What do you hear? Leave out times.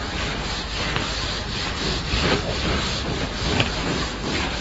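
A whiteboard being wiped clean by hand, faint rubbing swishes in several strokes.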